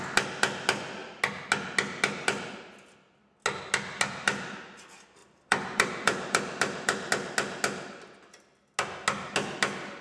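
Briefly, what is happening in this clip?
Hammer driving a gasket scraper ground to a sharp edge, used as a chisel to cut the rusted outer sheet-steel panel off an HK Holden fender.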